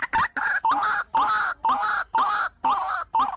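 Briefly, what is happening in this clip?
A young white-breasted waterhen calling.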